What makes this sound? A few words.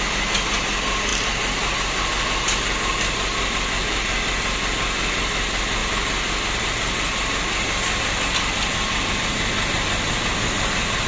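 workshop machine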